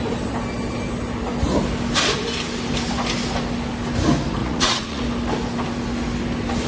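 Double rotary egg tray forming machine running, a steady mechanical clatter with a hum that stops near the end, and a short sharp hiss about every two and a half seconds as each moulding cycle comes round.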